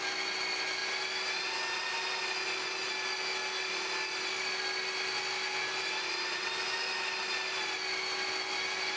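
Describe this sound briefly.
Long-reach drywall sander and its dust-extraction vacuum running continuously while sanding a ceiling. A steady motor hum and whine, whose higher pitch dips slightly now and then.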